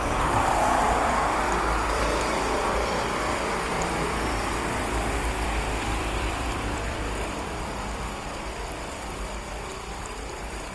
Utena, Lithuania. inside the railings
small microphones pkaced inside the railings pipe. strange warbled resonances
27 November 2020, ~18:00